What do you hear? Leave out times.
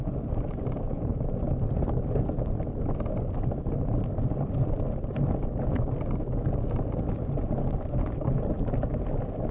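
Mountain bike rolling over a stony gravel road: a steady rumble of knobby tyres on loose stones, with frequent small clicks and rattles from the bike shaking over the rocks.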